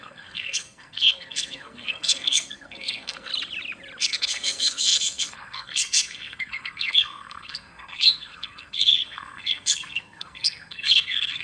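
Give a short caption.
Several small birds chirping and twittering in quick, overlapping calls without pause.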